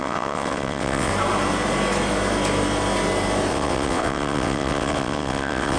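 Steady hum of a PESA Elf EN76 electric multiple unit's onboard equipment (converters and air-conditioning fans), with several steady tones over an even whirring noise.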